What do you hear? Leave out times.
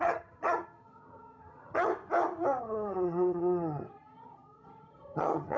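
Husky barking and howling: pairs of short sharp barks, each time running into a drawn-out howl.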